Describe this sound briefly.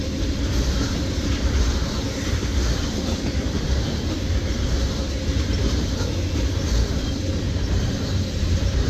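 Freight locomotive's air horn sounding at a grade crossing.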